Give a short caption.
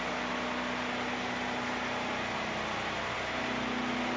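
A motor or engine running steadily, a constant hum over a wide hiss.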